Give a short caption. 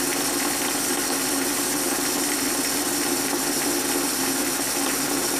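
Steady low background hiss with a faint hum, and over it the faint, scattered crackle of a shavette blade scraping through whiskers high on the cheek.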